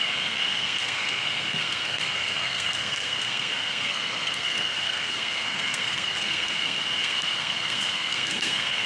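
Steady outdoor hiss, like rain or running water, under a constant high thin whine, with a few faint sharp crackles: one about one and a half seconds in and one near the end.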